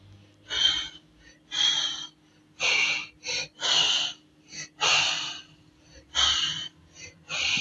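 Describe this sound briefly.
Heavy breathing close to the microphone.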